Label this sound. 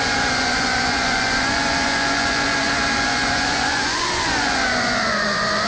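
drone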